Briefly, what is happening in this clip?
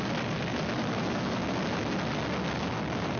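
Grucci fireworks barrage, shells and salutes bursting so fast that they merge into one loud, continuous crackling din.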